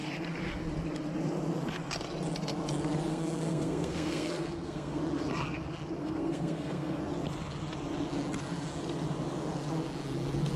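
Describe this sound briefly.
A swarm of wild cliff-nesting honeybees buzzing in a steady low hum around their comb as it is being harvested, with a few scattered sharp clicks.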